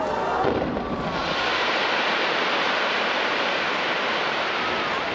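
A dense barrage of fireworks going off all at once, heard from a distance as a steady rushing noise rather than separate bangs. It swells about a second in and holds.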